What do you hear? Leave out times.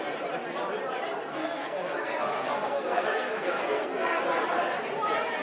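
Many people chatting at once in a large hall, a steady mingle of overlapping conversations with no single voice standing out.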